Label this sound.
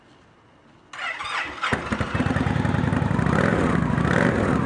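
motorcycle engine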